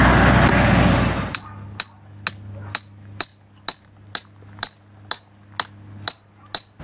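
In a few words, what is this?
rock hammer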